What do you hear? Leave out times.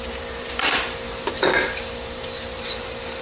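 Socket ratchet clicking in about ten short bursts as bolts are backed out of a motorcycle engine's valve cover.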